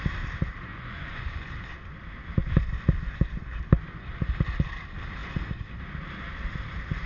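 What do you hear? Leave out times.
Skis sliding and scraping over packed snow on a groomed run, with wind noise on the microphone and frequent small clicks and knocks. The noise swells and eases several times as the skier turns and gathers speed.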